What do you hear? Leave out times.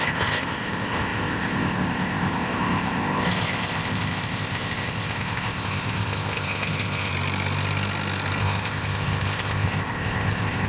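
Diesel engines of two tractors, a Sonalika and a Powertrac, running steadily under load as one tows the other, stuck with a loaded trailer, through soft ploughed ground.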